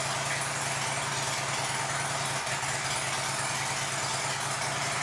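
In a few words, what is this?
motorcycle engine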